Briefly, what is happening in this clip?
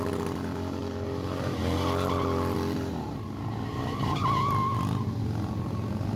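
Motorcycle doing a burnout.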